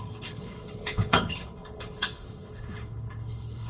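A few sharp metallic clinks and knocks from hand tools and bolts against a skid plate as it is bolted up, the loudest a little over a second in.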